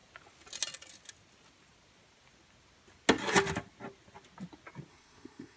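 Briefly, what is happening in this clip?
Scattered clinks and scrapes of a shovel working soil in a wheelbarrow.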